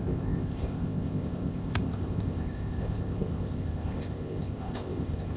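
Steady low street background noise with a low hum, and one sharp click about one and a half seconds in.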